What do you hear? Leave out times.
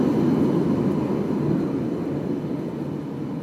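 Helsinki low-floor trams rolling past on street track.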